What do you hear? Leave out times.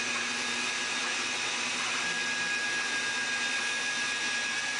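Homemade CNC router at work: its Roto-Zip rotary-tool spindle runs steadily as the bit cuts a sheet.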